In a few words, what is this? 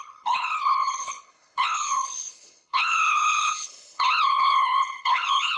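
dog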